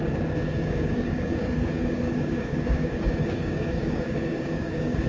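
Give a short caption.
Class 73 electro-diesel locomotive running as it hauls a test train away from the platform: a steady drone with a thin, steady high whine above it.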